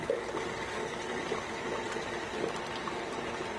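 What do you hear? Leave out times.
Electric tilt-head stand mixer running, beating buttermilk into the banana-bread mixture in its metal bowl.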